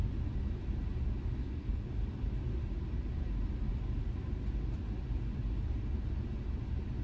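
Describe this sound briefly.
Steady low rumble of a car's engine and tyres heard from inside the cabin as the car moves slowly in traffic.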